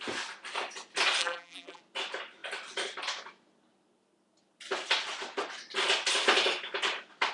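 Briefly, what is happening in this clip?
Someone moving about and handling things: irregular rustling and light knocks in two stretches.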